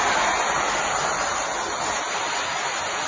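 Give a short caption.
Philips PerfectCare 9000 steam generator iron giving a continuous jet of steam through its soleplate into the fabric.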